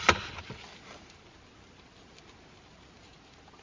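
A sharp click, then a faint, brief rustle as a piece of pita bread is torn in half by hand, followed by quiet car-cabin room tone.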